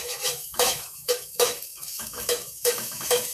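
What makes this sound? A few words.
spoon and pan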